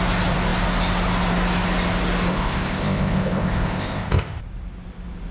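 Loud, steady ship's engine-room machinery noise with a constant low hum. About four seconds in, the engine control room door shuts with a sharp knock and the noise drops to a much quieter muffled hum inside the sound-insulated control room.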